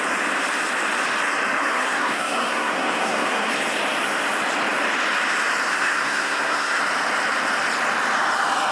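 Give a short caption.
Turbine-powered radio-controlled BO-105 scale model helicopter running: a steady jet-like hiss and whine of the model turbine with the rotor.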